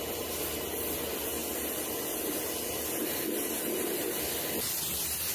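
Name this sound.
pressure washer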